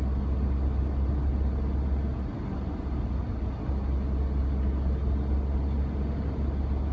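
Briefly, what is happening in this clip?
Steady low rumble of a car travelling at speed, heard from inside the cabin: engine and tyre noise.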